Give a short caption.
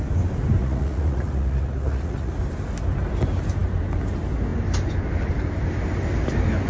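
Steady low rumble inside a moving cable car cabin as it rides along its cable.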